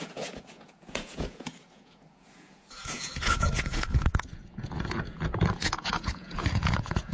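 A cardboard shipping box being put down and handled on a cutting mat. A few light knocks come first. From about two and a half seconds in there is a busy run of scrapes, rustles and taps as the box is pushed into place.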